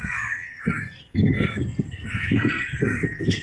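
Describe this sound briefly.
Many birds chirping and twittering in short, downward-sweeping calls.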